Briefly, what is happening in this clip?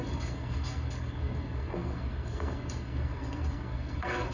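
Metal tongs and a slotted metal spoon scraping and tapping on a wooden cutting board and clinking against a ceramic bowl as chopped chicken is scooped across.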